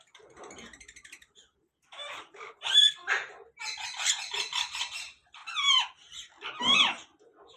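African grey parrots calling: after a faint scratchy start, a run of squawks and dense chatter mixed with short whistles that glide up and down, the loudest call about three seconds in. These are the calls of a breeding pair, which the uploader labels a mating call.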